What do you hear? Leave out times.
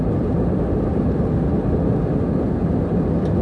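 Airbus A320neo airliner heard from inside the cabin behind the wing: a steady, loud drone of the jet engines and rushing air during the climb-out.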